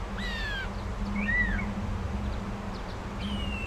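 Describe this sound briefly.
A crow calling: short downward-sliding calls, mostly in twos and threes, with a couple of longer, rougher calls, over a steady low rumble.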